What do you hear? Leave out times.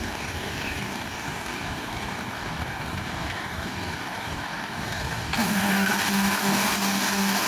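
Concrete road-paving machine with poker vibrators running steadily.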